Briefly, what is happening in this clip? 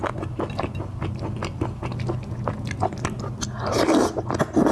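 Close-up eating sounds: wet chewing, smacking and gnawing on braised chicken and noodles.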